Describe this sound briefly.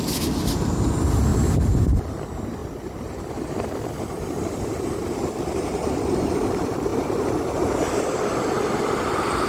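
Air rushing out through the open twist valve of a large vinyl inflatable corgi as it is pressed down to deflate: a steady hiss that slowly grows a little louder.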